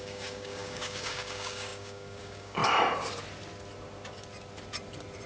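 A short breath or sigh from a person about two and a half seconds in, over a faint steady hum and a few small clicks.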